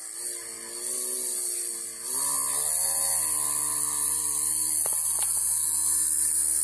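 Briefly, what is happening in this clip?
Small DC motor of a homemade mini drill, run from a battery eliminator, spinning a bit and drilling into a board. Its whine wavers, the pitch sagging and recovering as the bit bites.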